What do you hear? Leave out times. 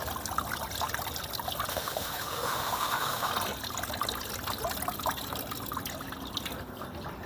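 Water trickling and splashing down a carved wooden fountain fed by a pump.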